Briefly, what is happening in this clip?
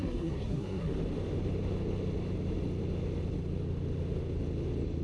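Honda Shadow VT750's V-twin engine running under way on a ride, its note shifting a few times as the speed changes, under heavy wind rush on the microphone.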